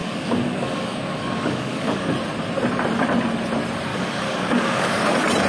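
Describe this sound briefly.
Kobelco hydraulic excavator's diesel engine and hydraulics running steadily while it works in a river.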